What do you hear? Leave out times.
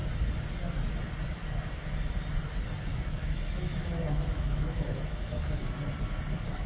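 FDM 3D printer running a print: stepper motors buzzing and whining in short, changing bursts as the head and bed make small moves, over the steady hum of the part-cooling blower fan.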